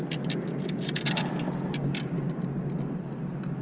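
A run of irregular light clicks and rustles while a freshly landed catfish is handled on the bank. The clicks stop a little past halfway, leaving only faint background hiss.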